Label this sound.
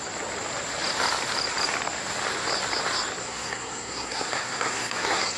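poncho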